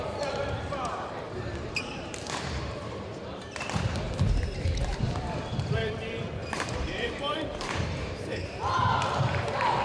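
Badminton rally: a shuttlecock struck back and forth by rackets in a string of short, sharp hits, with shoes squeaking and feet thudding on the court. Players' voices are heard at the start and again near the end as the point is won.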